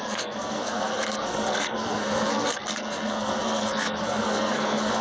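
Plastic blister packaging crackling a few times as a hand handles it, over a steady low hum and hiss.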